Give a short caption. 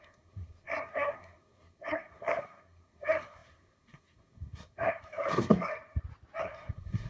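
A dog barking repeatedly, short barks often coming two at a time, fairly faint.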